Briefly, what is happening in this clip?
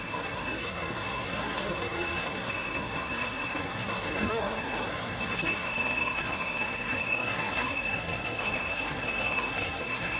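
Steady loud rushing and grinding of a tsunami surge shoving a mass of wrecked houses and debris, with a continuous high-pitched squeal over it.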